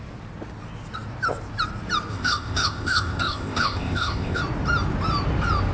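A dog whimpering: a quick, regular series of short, high cries, about three a second, starting about a second in.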